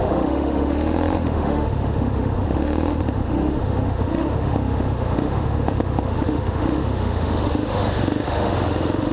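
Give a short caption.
ATC three-wheeler's engine heard close up from the rider's seat, running hard and revving up and falling back repeatedly as the throttle is worked through the corners.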